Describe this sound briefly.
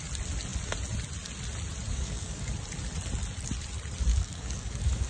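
Rain falling in a steady hiss around a wood bonfire, with a few sharp pops from the burning logs and low uneven rumbling underneath.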